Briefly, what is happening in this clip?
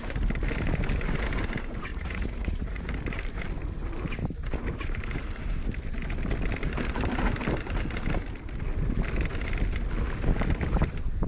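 Mountain bike riding a rough downhill dirt trail: wind rushing over the microphone and tyres rumbling on the ground make a steady, loud noise with brief dips.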